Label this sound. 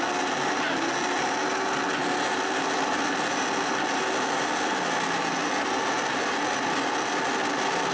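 blender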